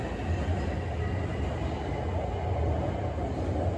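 Beijing Subway Line 8 train running along the platform behind the glass screen doors: a steady, loud rumble of wheels and running gear with a faint high whine over it.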